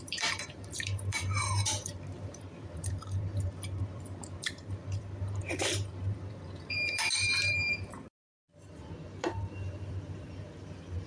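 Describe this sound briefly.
A person eating tofu and luffa soup with rice.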